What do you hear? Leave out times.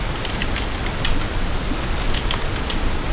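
Typing on a computer keyboard: irregular keystrokes in short runs, over a low steady hum.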